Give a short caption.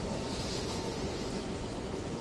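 An R142A subway car running on its line, heard from inside the car: a steady rumble and rush of wheels on the rails, with faint steady tones underneath.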